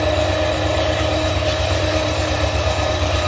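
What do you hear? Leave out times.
Diesel locomotives of an approaching CSX freight train: a steady low engine sound with faint steady tones above it, growing gradually louder.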